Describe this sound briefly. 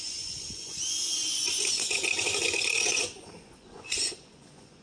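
Handheld cordless drill driving a screw into 2x4 framing lumber: the motor whines up.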